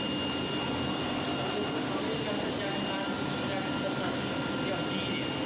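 Auto-feed flatbed cutting table running: a steady loud rushing hum from its vacuum suction bed, with a few constant high whine tones laid over it.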